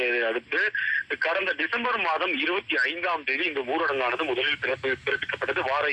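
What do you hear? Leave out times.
Speech only: one voice talking continuously, with only brief breaks between words.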